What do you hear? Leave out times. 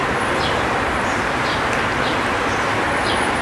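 Steady outdoor background noise.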